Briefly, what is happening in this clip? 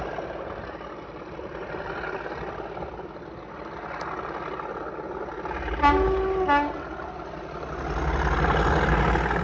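A pair of Class 37 diesel locomotives with English Electric V12 engines working hard as they pull away, growing steadily louder as they approach.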